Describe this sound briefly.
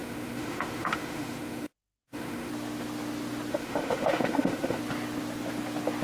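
Steady low hum.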